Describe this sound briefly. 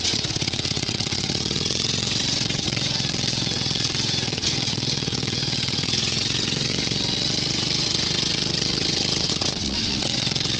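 Ride-on garden tractor's engine running under load while being driven along. The pitch dips and recovers a few times.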